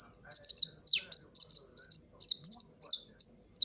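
Caged finch kept as a call bird (llamador), singing a rapid, continuous run of short, high chirps and trills that stops just before the end.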